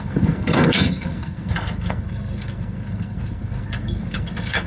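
A chain rattling against the steel bars of a cattle weighing crate, with loud metal clanks just under a second in and again near the end, and light jingling in between.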